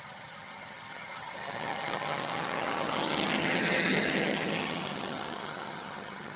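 A car towing a small box trailer drives past close by over the level crossing, its engine and tyre noise swelling to a peak about four seconds in and then fading away.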